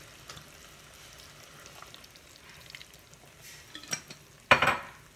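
Cream sauce with poblano strips and corn sizzling faintly in a saucepan on low heat, with a few light clicks and then one sharp, loud clatter about four and a half seconds in.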